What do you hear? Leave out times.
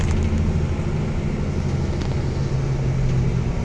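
Interior rumble of a moving bus.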